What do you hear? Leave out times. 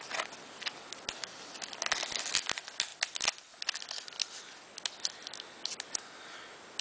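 Crinkling and tearing of a trading-card pack's wrapper being opened by hand, in two spells of dense crackling, with cards being handled and laid on a table.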